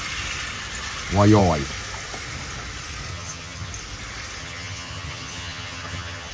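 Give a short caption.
Cooking oil heating in a pot over a charcoal stove, a steady sizzle.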